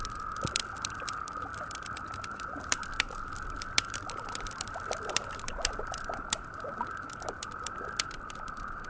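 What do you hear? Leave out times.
Campfire crackling: sharp pops and snaps at irregular intervals, over a steady high-pitched drone.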